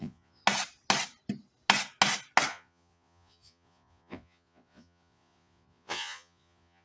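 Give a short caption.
A metal spoon clinking and scraping while grated coconut is spooned into a plastic container.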